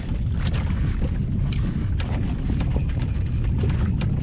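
Wind buffeting the microphone: a steady low rumble, with scattered light ticks and splashes over it.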